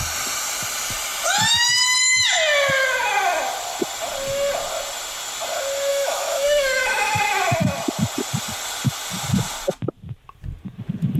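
Hissy field recording played back over a call line: a loud scream-like call that rises and then falls away, followed by fainter wavering, falling calls, then knocks near the end before the playback cuts off suddenly. The recordist believes the caller is a Bigfoot imitating a barred owl.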